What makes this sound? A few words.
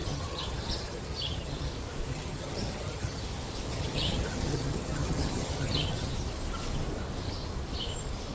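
birds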